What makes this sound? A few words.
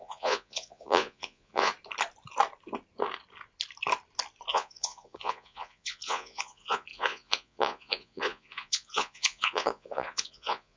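chewing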